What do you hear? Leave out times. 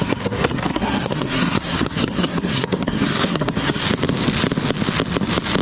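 A close, loud barrage of aerial fireworks.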